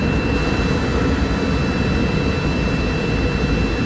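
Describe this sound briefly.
Cabin noise inside a McDonnell Douglas MD-80 descending on approach: a steady low roar of airflow and its rear-mounted Pratt & Whitney JT8D turbofans, with a thin, steady high whine over it.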